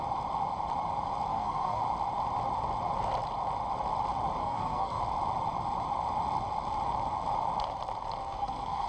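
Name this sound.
wind noise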